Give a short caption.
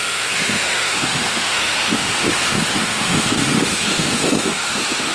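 Steady hiss of air escaping at the coal train's broken coupling, most likely from the air brake line, with faint irregular low knocks.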